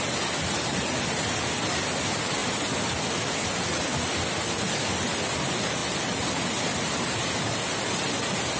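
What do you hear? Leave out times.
Paltau waterfall in a narrow rock gorge: a steady, unbroken rush of falling water.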